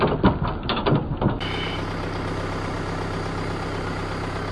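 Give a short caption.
Axe blows on an ASUS gaming monitor.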